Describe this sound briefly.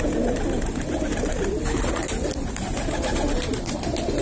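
A flock of domestic fighting pigeons cooing, a low continuous murmur from several birds, with scattered light ticks.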